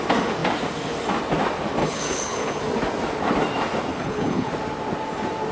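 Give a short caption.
Meitetsu 1200-series 'Panorama Super' electric train running slowly into the station. Its wheels clatter over the rail joints and give several short high squeals as it slows, and the sound eases off gradually.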